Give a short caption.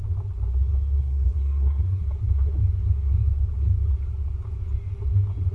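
Low, steady rumble of a vehicle driving slowly along a muddy, rutted forest trail.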